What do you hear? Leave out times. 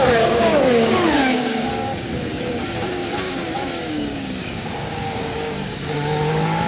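Formula 1 cars' 1.6-litre turbocharged V6 hybrid engines heard across several cut-together race shots, their notes rising and falling with throttle and gear changes.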